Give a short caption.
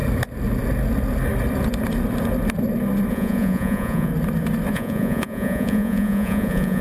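Renault 5 GT Turbo's turbocharged four-cylinder engine driven hard, heard from inside the rally car's cabin. It is loud.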